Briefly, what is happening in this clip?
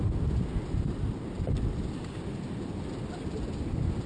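Wind buffeting the microphone high on an open platform: an uneven low rumble that comes and goes in gusts.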